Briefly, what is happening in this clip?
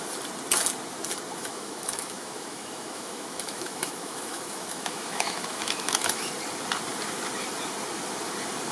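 Cardboard box and clear plastic packaging of a clip-on phone lens kit being handled and opened: scattered sharp clicks and crackles over a steady rush of wind on the microphone.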